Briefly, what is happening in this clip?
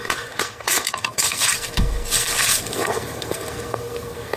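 A wooden baton striking the spine of a fixed-blade knife to drive it through wood, splitting it into kindling: sharp wooden knocks in quick runs of several blows with pauses between, and wood cracking apart.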